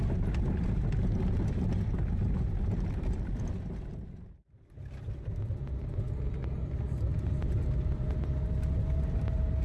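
Off-road vehicle driving over a rough dirt road, a steady low rumble heard from inside the cabin. It fades out about four seconds in and comes back, and a faint steady whine joins it a few seconds later.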